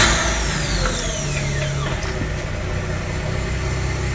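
Mazda RX-8's 13B Renesis rotary engine running at idle just after starting. A high whine falls away over the first two seconds, then the engine settles into a steady idle. It is running even though the fuel pump fuse was pulled so that it would only crank.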